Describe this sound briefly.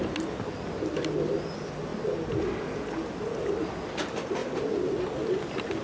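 Domestic pigeons cooing, a steady overlapping murmur of low coos with a few faint clicks.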